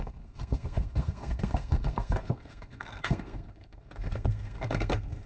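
Cardboard toy window box being opened and handled: scattered taps, rustles and scrapes of cardboard and the plastic tray inside, with a sharper click about three seconds in.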